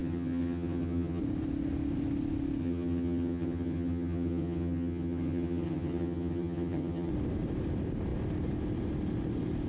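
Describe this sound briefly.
Yamaha TW200's air-cooled 196cc single-cylinder four-stroke engine running at a steady, nearly constant pitch while the dirt bike cruises along a dirt trail.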